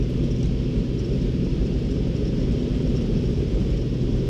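A light aircraft's engine and propeller running steadily at takeoff power during the takeoff roll on a grass strip: a loud, even drone with a low steady hum.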